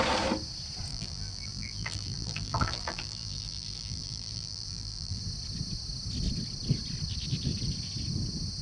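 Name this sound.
insects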